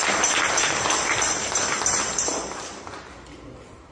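A congregation clapping, with a tambourine jingling in time, dying away over the last second or so.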